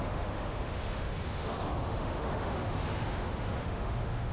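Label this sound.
ocean waves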